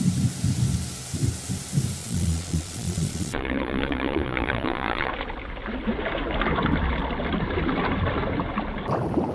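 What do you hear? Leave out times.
Underwater ambience: a steady rumbling, gurgling water noise.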